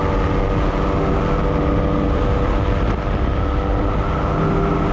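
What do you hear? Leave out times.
An engine running steadily at an even speed.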